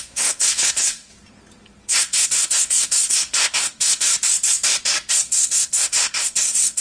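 Can of compressed air blown through its red straw into a car radio's CD mechanism in rapid short hissing blasts, about five a second: a short run, then after a pause a longer run of several seconds. The air is clearing dust and debris from the laser lens and tracking mechanism.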